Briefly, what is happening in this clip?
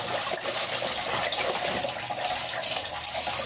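Clothes being hand-scrubbed in a plastic basin of soapy water: continuous sloshing and splashing of water and wet fabric.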